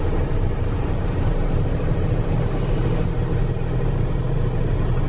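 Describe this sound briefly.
Delivery truck's engine and road noise heard from inside the cab while driving at a steady speed, a constant low drone.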